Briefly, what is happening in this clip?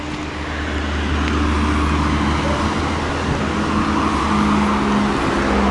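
A car approaching and driving past on the road.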